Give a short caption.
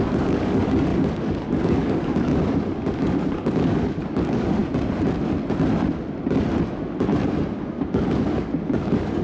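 Aerial fireworks going off in a steady run of bangs and crackles over a stadium crowd's chatter.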